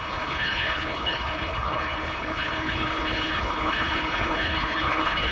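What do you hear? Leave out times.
Approaching CN freight train's diesel locomotives, running with a steady rumble and steady tones, growing gradually louder as the train draws near.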